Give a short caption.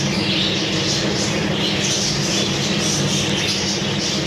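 Caged cockatiels and other aviary birds chirping and squawking continuously, many calls overlapping, over a steady low hum.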